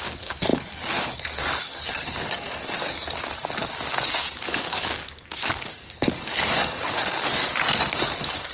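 Garden fork being driven into soil among dry leaves, with scraping, crunching and rustling of earth and leaves. There are a few sharp strikes, the loudest just after the start and about five and a half seconds in.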